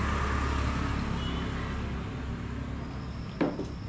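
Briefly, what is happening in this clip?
A road vehicle's rumble slowly fading as it passes.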